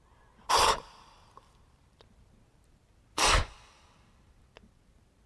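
An animal snorting: two short, sharp blasts of breath through the nose, each about a quarter second long and a little under three seconds apart, with a third beginning right at the end.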